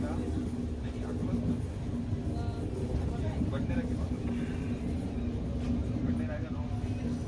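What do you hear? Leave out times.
LHB passenger coach running on the track, a steady rumble of wheels on rails with a steady hum, heard through an open door or window, with a few scattered clicks from the rail joints. People talk in the background at times.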